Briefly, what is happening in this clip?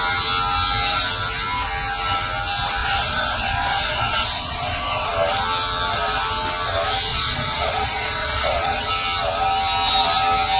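Electric hair clippers running with a steady hum, shaving the hair off a man's head.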